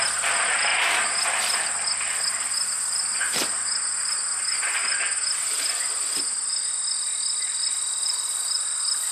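Crickets and other field insects trilling in a steady chorus: a constant high trill with a pulsing trill just below it. A single sharp click about three and a half seconds in.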